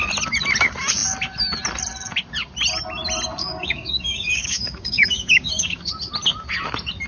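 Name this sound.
songbird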